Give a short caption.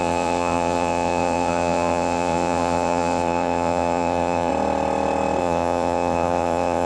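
Compressed-air paint spray gun spraying, a steady hum with a hiss whose sharp top end comes and goes for stretches as the trigger is worked.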